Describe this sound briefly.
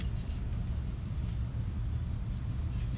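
Heavy steady rumble of street traffic and motorbikes, with a few sharp knocks of a steel cleaver chopping on a wooden block.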